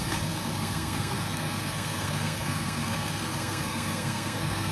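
Ground pork frying in a pan with a steady sizzle as diced courgettes are tipped in, over a steady low hum.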